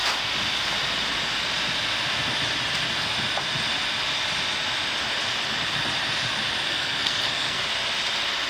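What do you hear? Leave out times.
Steady, loud rush of strong gusting wind and water streaming past a heeled sailing yacht, heard from inside the cockpit's clear enclosure, with a couple of faint knocks.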